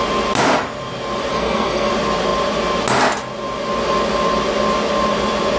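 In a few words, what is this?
hammer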